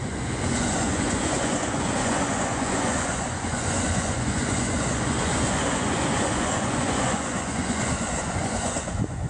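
Utsunomiya Line passenger train passing close by at speed over a level crossing: a loud, steady rush and rumble of wheels on rails that dies away about nine seconds in.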